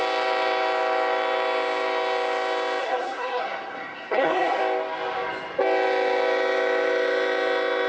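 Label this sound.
train horn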